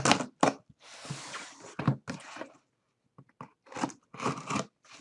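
A knife slicing through packing tape and cardboard along a shipping box's seam: a run of short rasping cuts, with one longer continuous rip about a second in.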